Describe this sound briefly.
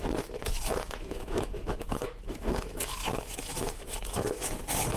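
Crushed ice being bitten and chewed, close-miked: a dense, irregular run of sharp crunches and crackles, with a metal spoon scooping through the bowl of ice.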